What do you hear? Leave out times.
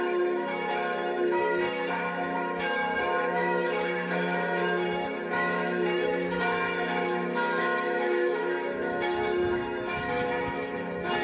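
Peal of four church bells tuned C, B-flat, A-flat and F, ringing together with overlapping, continuous strikes at a steady level.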